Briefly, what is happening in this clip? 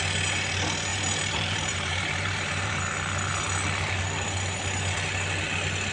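Heavy diesel engine idling steadily, an even low hum that barely changes.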